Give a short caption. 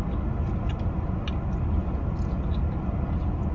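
Steady low rumble of a car running while parked, heard inside the cabin, with a few faint small clicks over it.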